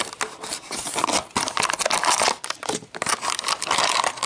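The paper-and-foil seal of a plastic toy can being ripped off by hand, and the crinkly plastic wrap inside being pulled out: continuous tearing and crinkling with many small crackles.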